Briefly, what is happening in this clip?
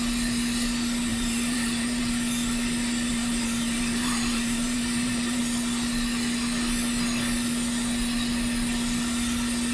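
Hot air rework station blowing on a surface-mount chip to melt its solder joints for removal: a steady hum with an even rush of air.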